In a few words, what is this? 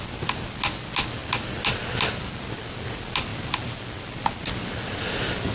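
computer clicks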